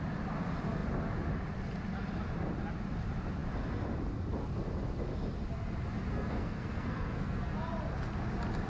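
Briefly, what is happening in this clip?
Steady wind and road rumble on a camera riding a bicycle through town traffic.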